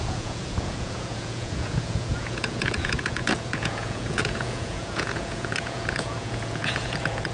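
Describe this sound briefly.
Empty metal hex (trap) bar clicking and rattling in irregular clusters of sharp clinks as it is lifted and lowered, over a steady low hum.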